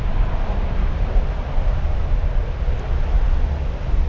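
Wind buffeting the microphone: a heavy low rumble that gusts up and down, with a steady rushing noise above it.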